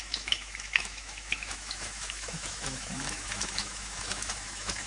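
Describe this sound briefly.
Fish sticks frying in hot oil in a pan: a steady sizzle with scattered crackles and pops.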